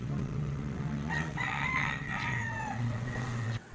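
A rooster crowing once, a long call of about a second and a half that falls in pitch at its end, over a steady low hum.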